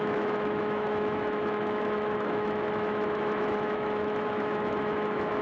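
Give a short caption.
Model airplane's motor and propeller running at a steady pitch over a rush of air noise.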